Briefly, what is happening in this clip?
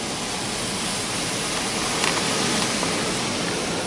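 Spot-free rinse water spraying from the arm of a Belanger Kondor KL1 touchless car wash onto the car's glass and body, heard from inside the car.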